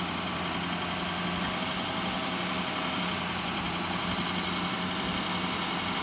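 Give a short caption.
Ford 6.0L Powerstroke V8 diesel running steadily at idle, driving the PTO hydraulics, with a steady whine over the engine hum that wavers gently in pitch as the IMT crane boom is moved.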